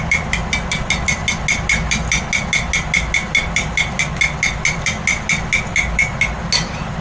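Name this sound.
fork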